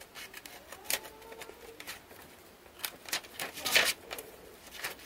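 Scissors cutting paper: scattered small snips and paper rustles, with a louder cluster about three and a half seconds in.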